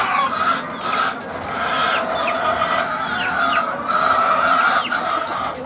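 A large flock of caged laying hens clucking continuously, many birds calling at once, with short squawks rising and falling over the steady chorus.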